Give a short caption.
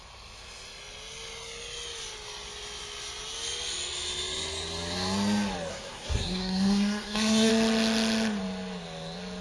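Radio-controlled Pitts biplane model's engine heard in flight.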